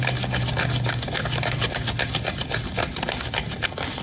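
Paper banknotes, Lebanese pound notes, being counted by hand: notes flicked past the fingers one after another in a quick, uneven run of crisp paper flicks.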